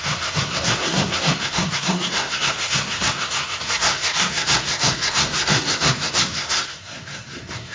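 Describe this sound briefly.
Hand saw cutting through a wooden stanchion of the bulwark in quick, even strokes, trimming it to length.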